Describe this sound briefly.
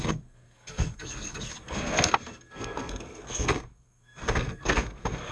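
Onboard sound of a scale RC rock crawler working over rocks. Its electric motor and gears whine up and down in pitch, with frequent knocks and scrapes as the tires and chassis hit the rocks.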